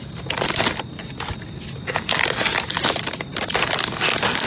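Plastic instant-noodle packet crinkling as it is picked up and handled: irregular crackles, loudest about two and a half seconds in and again near the end.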